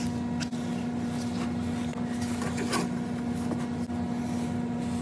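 A steady low hum, with a few faint clicks and light scraping scattered through it.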